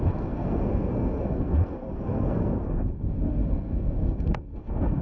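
Strong wind rushing and buffeting the microphone of a camera worn on a tandem skydive, with one sharp click about four and a half seconds in.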